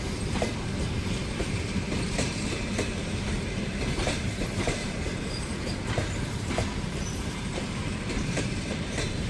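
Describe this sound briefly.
Passenger coaches rolling past on the rails, wheels clattering over rail joints: a steady rumble broken by frequent sharp clacks.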